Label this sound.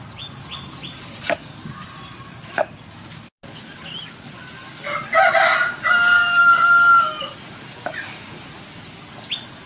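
knife chopping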